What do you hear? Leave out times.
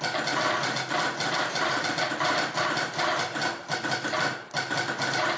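Old electromechanical telegraph apparatus clattering out a fast, irregular run of metallic clicks, near-continuous with a few short breaks, like a sounder or relay chattering out Morse.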